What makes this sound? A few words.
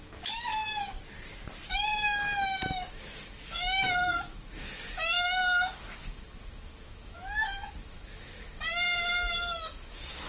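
cat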